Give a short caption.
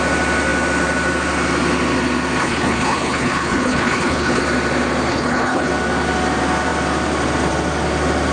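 Kubota combine harvester running steadily while harvesting rice paddy: a constant diesel engine drone with a thin steady high whine from the machinery.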